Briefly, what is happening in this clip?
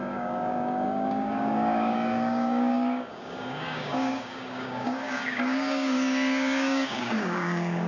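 Group A Peugeot 106 hill-climb car at full throttle up a mountain road.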